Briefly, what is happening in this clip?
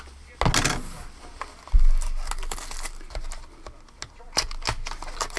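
Foil wrapper of a trading-card pack crinkling and tearing open in the hands, a few sharp rips.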